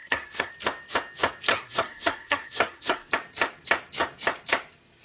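Kitchen knife slicing celery on a plastic cutting board: an even run of quick chops, about four a second, that stops about four and a half seconds in.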